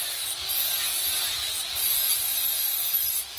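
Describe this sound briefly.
Electric angle grinder grinding a steel knife blade, a continuous abrasive rasp over the motor's high whine, which sags and recovers over and over as the disc is pressed on and eased off the metal.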